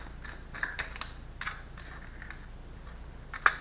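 A deck of tarot cards being shuffled by hand: a run of soft, irregular card clicks, with one sharper, louder snap near the end.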